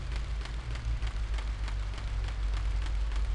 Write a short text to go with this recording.
wind in plastic windmill, tree crowns, camping ambience